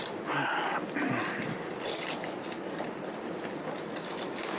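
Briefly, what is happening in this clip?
Poker chips clicking lightly and irregularly as they are handled at the table, with faint murmured voices in the background.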